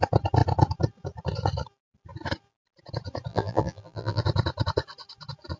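Clear slime being kneaded and squeezed by hand as makeup is mixed in: rapid sticky crackling and popping clicks. The sound comes in two long bouts, with a brief pause about two and a half seconds in.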